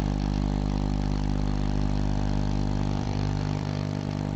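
Steady low buzzing hum from a public-address sound system, holding one pitch and level.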